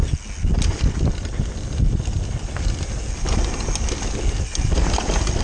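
Mountain bike tyres clattering over the slats of a wooden boardwalk, then rolling fast down a rough dirt trail, with knocks and rattles from the bike over the bumps. The hardest knocks come about half a second in, on the boards.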